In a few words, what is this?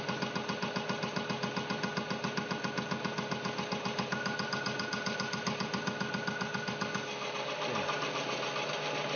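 lathe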